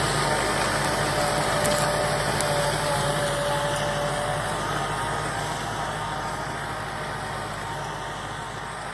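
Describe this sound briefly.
Massey Ferguson 4275 tractor's four-cylinder diesel engine running steadily while pulling a three-disc reversible plow through the soil, without straining. The sound grows gradually fainter.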